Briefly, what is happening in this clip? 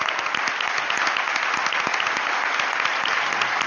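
Large audience applauding: dense clapping that breaks out all at once at the close of a speech and holds steady.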